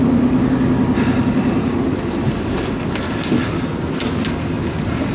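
Car engine and road noise heard from inside the cabin while driving: a steady hum that drops back about one and a half seconds in and picks up again near the end.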